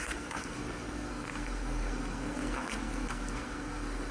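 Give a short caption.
Pages of an art book being turned by hand.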